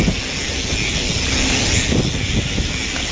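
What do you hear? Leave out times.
Mountain bike riding over a dirt trail: a steady low rumble of tyres and air on the move, with scattered knocks and rattles from the bike over bumps.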